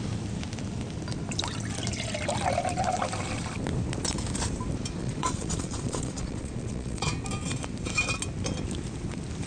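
Water poured from a bottle into a stainless-steel camping pot, then a few sharp clicks and ringing metal clinks as the pot is hung by its wire handle on a stick over a campfire.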